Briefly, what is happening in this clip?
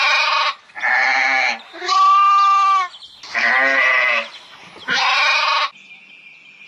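Sheep bleating.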